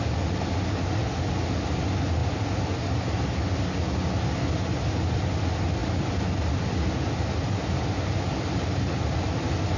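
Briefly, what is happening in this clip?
Rushing water of a fast river: a steady, unbroken rush of noise, heaviest in the low and middle range.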